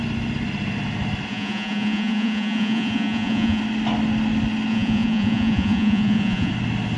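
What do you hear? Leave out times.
Heavy tipper truck's diesel engine running steadily at raised revs, as when driving the hydraulic hoist to tip the load of gravel.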